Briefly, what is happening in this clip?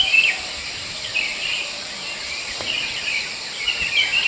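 Evening outdoor wildlife: many short, high chirps come in quick, uneven runs over a steady high insect drone.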